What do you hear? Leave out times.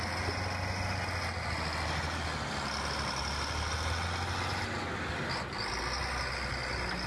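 Caterpillar motor grader's diesel engine running steadily as the grader blades and mixes wet soil.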